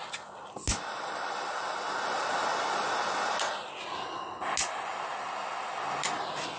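A lighter clicking four times at uneven intervals, the first click the loudest, over a steady hiss from its gas flame that drops out briefly between the second and third clicks and fades near the end, as it lights the wicks of a homemade oil burner.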